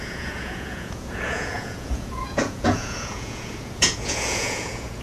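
A person breathing close to a handheld phone's microphone, soft hissing breaths every second or so, with two faint clicks near the middle and one sharp knock about four seconds in.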